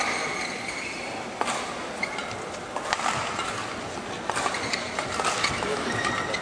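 Badminton hall sound: a steady hubbub with brief shoe squeaks on the court floor and a few sharp clicks of a shuttlecock being struck, several of them close together in the second half.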